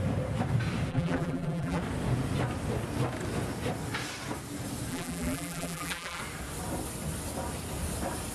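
NSW 36 class steam locomotive 3642 rolling slowly past at close range: a steady low rumble of the engine and its wheels with scattered clicks, and steam hissing in short bursts about halfway through and again later.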